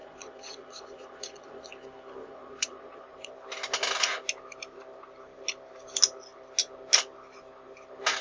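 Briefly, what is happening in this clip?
Small clicks and scrapes of fingers handling and turning the front ring of a Nikon Series E 100mm f/2.8 lens.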